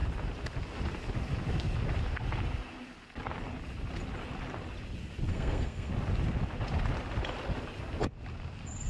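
Wind rumbling on the microphone of a mountain bike riding a downhill trail, with the tyres rolling over dirt and scattered rattles and clicks from the bike. The rumble drops out briefly about two and a half seconds in. A sharp snap near the end is the loudest single sound.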